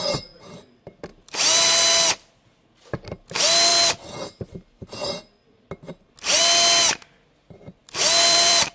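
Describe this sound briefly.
Electric screwdriver motor running in a dozen or so short bursts while finishing holes.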